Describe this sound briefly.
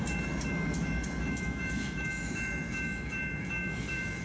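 Railroad crossing bells ringing steadily as a Via Rail passenger train rolls through the crossing.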